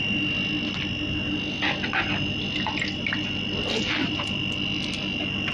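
A refrigerator compressor runs with a faint steady hum and a high, even whine. A few light clicks and taps come about one and a half to three and a half seconds in.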